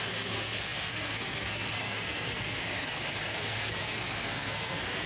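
A model Azuma express train running fast along the layout's track: a steady rushing hiss of wheels and motor, swelling a little as it passes close, over the hum of a busy hall.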